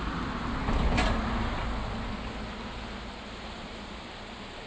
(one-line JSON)
{"title": "金崙溫泉區, Taitung County - On the bridge", "date": "2018-04-01 16:54:00", "description": "Stream sound, On the bridge, Bird cry", "latitude": "22.53", "longitude": "120.94", "altitude": "54", "timezone": "Asia/Taipei"}